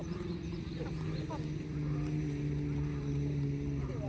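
A steady low engine hum that slowly drops in pitch.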